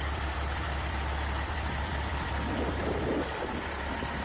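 Loud, steady heavy truck engine sound, a deep rumble with a wide hiss over it, easing slightly about three and a half seconds in.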